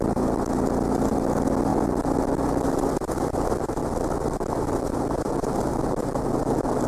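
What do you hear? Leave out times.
Harley-Davidson Electra Glide police touring motorcycle's V-twin engine pulling hard to pass.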